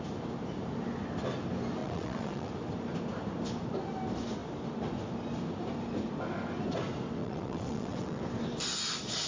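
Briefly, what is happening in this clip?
Express train running, heard from aboard one of its coaches: a steady rumble with a constant hum, and the wheels clicking irregularly over rail joints.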